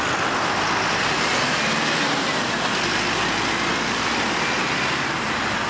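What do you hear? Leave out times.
Road traffic: lorries and cars passing, with the running of heavy diesel lorry engines over steady tyre noise.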